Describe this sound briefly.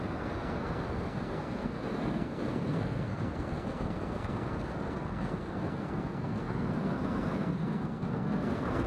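Wind buffeting the microphone.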